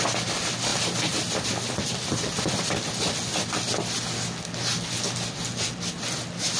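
A rolled diamond painting canvas being rolled back by hand to make it lie flat: continuous rustling and crinkling, with many small scattered clicks.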